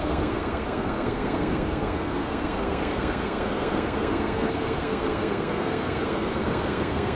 Kruununhaka, Helsinki, Finland - Square ambience
Trams passing by, square echo